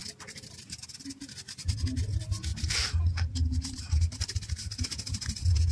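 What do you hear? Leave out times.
Paintbrush bristles scrubbing caked dust off the plastic blades of a PC power-supply fan: a rapid, continuous scratchy brushing.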